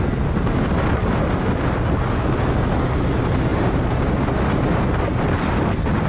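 Wind buffeting the microphone of a handlebar camera on a motorcycle riding at speed, a loud steady rushing with heavy low rumble and vehicle noise underneath.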